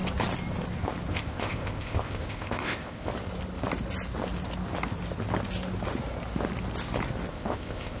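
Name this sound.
footsteps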